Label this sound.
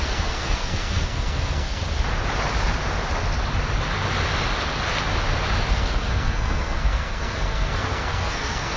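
surf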